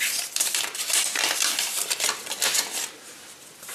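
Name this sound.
plastic toy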